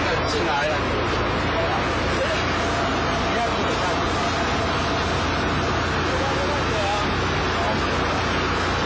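Steady outdoor street noise: a vehicle running with a constant low hum, mixed with indistinct voices of people nearby.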